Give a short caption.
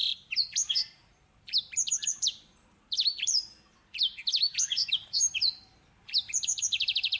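Grey singing finch (white-rumped seedeater, Serinus leucopygius) singing.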